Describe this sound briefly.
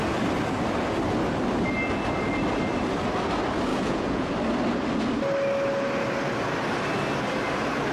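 A Midosuji Line subway train running along the platform, with a steady rumble of wheels on rail. A couple of brief tones sound later on.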